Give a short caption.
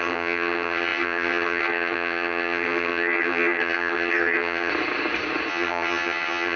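10-metre FM signal on 29.640 MHz coming out of an Icom IC-746PRO transceiver's speaker: a steady rush of noise with a faint, weak voice buried in it, a distant station barely readable.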